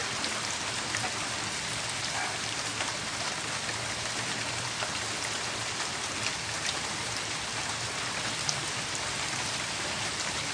London, UK - Thunderstorm, 22nd July at 23:00